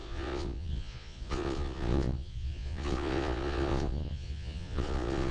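Octane One Void dirt jump bike rolling over packed dirt jumps, with wind rumble on the camera microphone and tyre noise that swells and dips over the jumps. A steady buzzing tone comes and goes several times.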